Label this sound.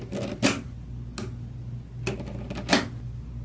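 magnetic balls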